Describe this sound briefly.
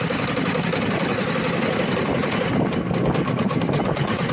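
Small go-kart engine running steadily as the karts ride along, a loud even drone with no pauses.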